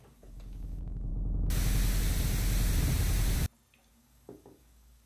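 A low rumbling buzz swells up over about a second, then becomes a loud burst of white-noise static hiss that cuts off abruptly about three and a half seconds in. A couple of faint clicks follow.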